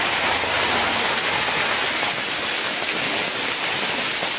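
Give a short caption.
Shower of small volcanic stones (lapilli) from an Etna paroxysm falling onto the ground, a steady dense patter like heavy rain.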